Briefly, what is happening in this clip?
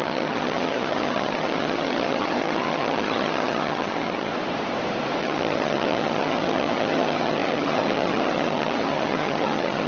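Steady wash of surf breaking on a sandy beach, a continuous even rush of noise.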